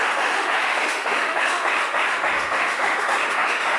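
Congregation applauding: many people clapping at once in a steady, dense round of applause.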